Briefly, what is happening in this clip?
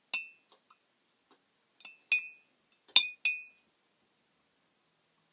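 Metal spoon clinking against the inside of a glass mason jar while stirring water.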